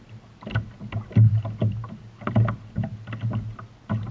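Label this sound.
kayak hull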